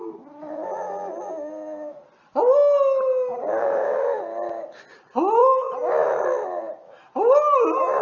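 French bulldog howling: a run of four long howls, each sweeping up at the start and then held with a wavering pitch. The first is already under way, and new ones begin about two and a half, five, and seven seconds in.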